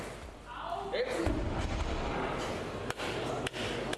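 A loaded barbell with rubber bumper plates crashing down onto the wooden lifting platform with a heavy thud about one and a half seconds in, on a missed lift that leaves the lifter sitting on the platform. Two sharp knocks follow near the end.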